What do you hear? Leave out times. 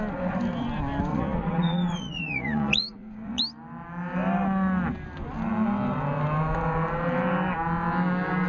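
A large herd of Hereford cows and calves mooing and bawling continuously, many voices overlapping: cow-calf pairs calling to each other while being gathered.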